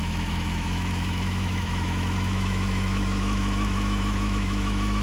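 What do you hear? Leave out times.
Honda CBF600 inline-four motorcycle engine idling just after a cold start, run with the radiator cap off to circulate fresh coolant and bleed air from the cooling system.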